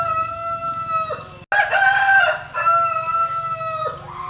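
Roosters crowing: about three long crows one after another, each held on one pitch and dropping away at the end.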